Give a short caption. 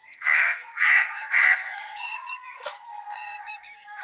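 Crow cawing.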